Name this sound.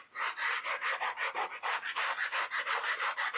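sanding block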